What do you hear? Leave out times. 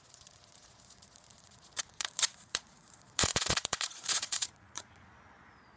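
High-current arcing where a steel strip touches the terminals of an arc-welder transformer rewound with railway cable to deliver thousands of amps.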